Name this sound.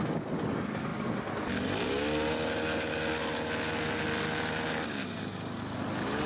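string trimmer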